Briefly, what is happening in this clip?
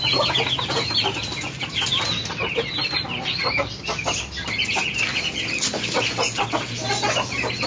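A brood of chicks peeping rapidly and continuously in short, high, falling chirps while a hen clucks lower among them as they feed. A steady low hum runs underneath.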